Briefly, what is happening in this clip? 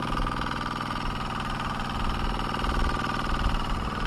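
Single-cylinder diesel engine of a two-wheel walking tractor running steadily under load as it pulls a loaded trailer through mud.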